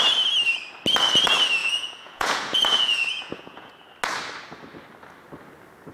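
Saturn missile battery firing its final shots. Sharp pops come one after another, three of them trailing a wavering whistle about a second long, with crackle behind them. The last pop comes about four seconds in, and faint crackle fades out after it.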